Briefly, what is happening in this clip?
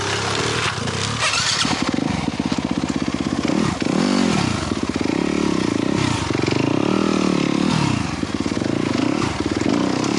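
2017 Yamaha YZ250FX's four-stroke single-cylinder dirt bike engine revving up and down over and over while being ridden, its pitch rising and falling with each opening and closing of the throttle.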